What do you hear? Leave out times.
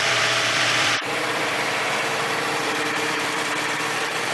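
Homemade wooden band saw mill running free.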